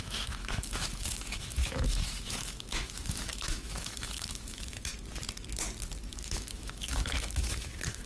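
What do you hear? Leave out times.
Brittle, dry recycled soap crushed and broken apart by hand: an irregular run of crisp snaps and cracks over a steady crumbling crunch.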